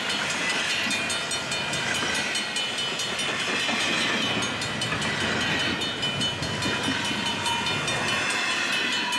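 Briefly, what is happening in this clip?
Double-stack intermodal well cars of a long CN freight train rolling past: a steady rumble and clatter of steel wheels on the rails, with steady high-pitched tones above it.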